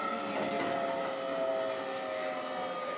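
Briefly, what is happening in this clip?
Keio 7000-series electric train running, heard inside the car: traction motors whining with several steady tones that fall slowly in pitch as the train slows, over rumble from the wheels.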